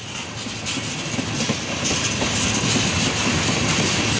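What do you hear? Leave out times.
Freight train of covered hoppers and tank cars rolling past, its wheels running and clattering steadily on the rails.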